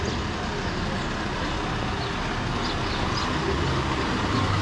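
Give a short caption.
City street traffic: a steady wash of road noise.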